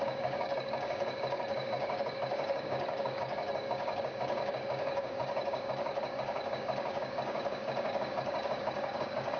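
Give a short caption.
EW-02A automatic wire cutting and stripping machine running continuously, feeding thin wire and cutting and stripping short lengths in rapid cycles. It makes a steady, fast mechanical chatter with a high, steady whine.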